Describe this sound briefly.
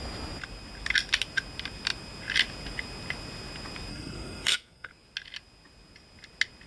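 Hahn .45 revolver's action being worked by hand: light clicks of the hammer and cylinder being cocked.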